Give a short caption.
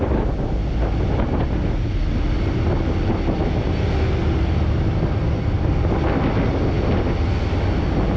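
Steady low drone of a ferry's engines under way, with wind buffeting the microphone.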